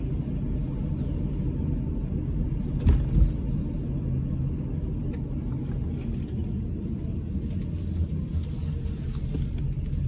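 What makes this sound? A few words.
car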